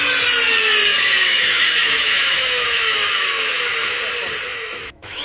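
Electric hand planer running unloaded, a loud whine whose pitch sinks slowly, with its motor bearings worn. About five seconds in it cuts off abruptly and the planer, now with new bearings, starts up again, its whine rising.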